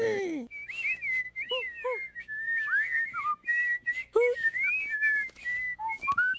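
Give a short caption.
Whistling.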